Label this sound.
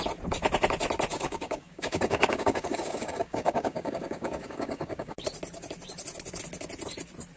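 paint scraping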